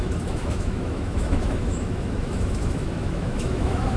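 Cabin noise of a city bus on the move: a steady low rumble of engine and road.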